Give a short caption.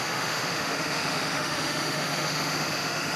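GMC C7500 truck engine running steadily with its PTO engaged, driving the hydraulics while the Terex Hi-Ranger XT-55 aerial boom is operated.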